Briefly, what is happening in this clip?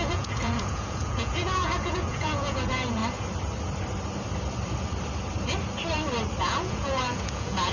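Cabin running noise of a New Shuttle 1050 series rubber-tyred guideway train under way: a steady low rumble.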